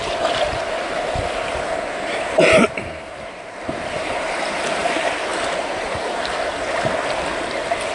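River water rushing steadily around a floating inner tube, with one short, loud noise about two and a half seconds in.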